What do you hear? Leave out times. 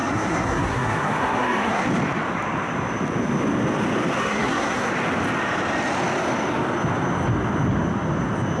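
Siemens Combino low-floor tram running steadily: a continuous rumble of wheels on rail and running gear heard inside the car, with a faint high-pitched tone now and then.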